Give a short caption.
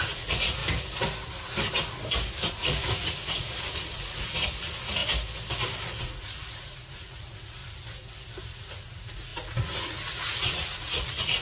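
Water running from a tap into a sink.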